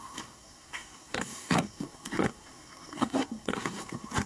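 Irregular knocks and clunks, about six in a few seconds, from a small metal safe being handled on a wooden tabletop.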